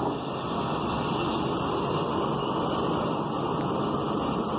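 Flames of a railway workshop's ring furnace burning with a loud, steady rushing noise as they heat a steel train wheel tyre for shrink-fitting onto the wheel.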